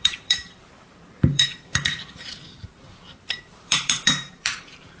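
Metal spoon clinking and scraping against a cut-glass bowl while stirring a thick paste, in irregular clinks, some with a short glassy ring, and a bunch of them about four seconds in.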